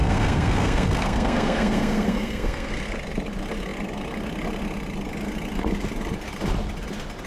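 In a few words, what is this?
mountain bike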